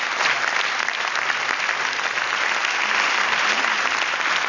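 Audience applauding: many hands clapping in a steady, dense applause.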